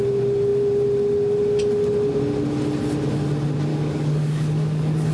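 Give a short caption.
Steady drone inside the cabin of an Embraer E190 jet airliner during pushback.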